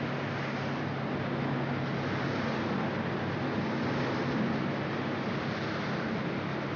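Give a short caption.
Potato chip processing line running: conveyors carrying fried chips, a loud, steady machine noise with a low hum underneath.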